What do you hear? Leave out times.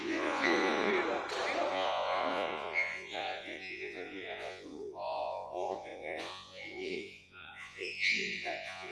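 People talking in a large, echoing sports hall, with a few sharp knocks.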